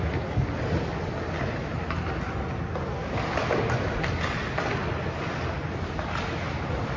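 Ice hockey rink sound: a steady hiss of skates scraping on the ice, with a few sharp clacks of sticks or puck near the middle.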